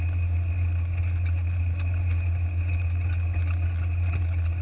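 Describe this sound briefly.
Side-by-side UTV engine running at a steady low drone as the vehicle drives across gravel.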